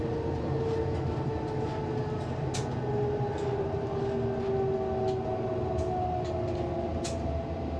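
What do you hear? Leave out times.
A train running along the track, heard from the driver's cab: a steady rumble of wheels on rails with slowly gliding whines and occasional sharp clicks.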